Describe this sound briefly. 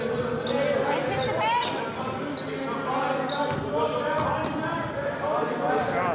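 A basketball bouncing on a gym court during live play, with players' and bench voices calling out throughout, echoing in a large hall.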